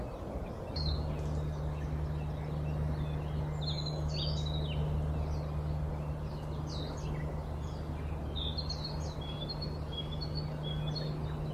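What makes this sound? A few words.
bird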